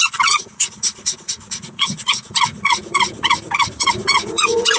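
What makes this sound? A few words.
panting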